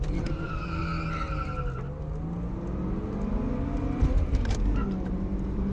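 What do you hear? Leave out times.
Car engine under hard acceleration from a launch, heard from inside the cabin: its pitch climbs and drops back several times as it shifts through the gears.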